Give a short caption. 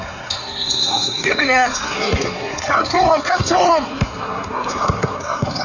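A basketball being dribbled on a gym floor, with bursts of sneaker squeaks as players cut and stop, three loud flurries of them. Voices carry in the background, and the sounds echo in the large hall.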